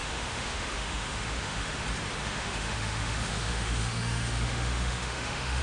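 Steady rain hiss with low thunder rumbling underneath; the rumble swells about two and a half seconds in and eases near the end.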